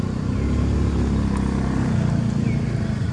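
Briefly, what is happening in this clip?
Low, steady rumble of a motor vehicle's engine.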